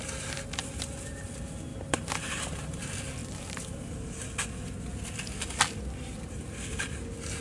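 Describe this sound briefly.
Dried sand-cement lumps crumbled and crushed by hand, with gritty crunching and grains pattering down into a wet basin.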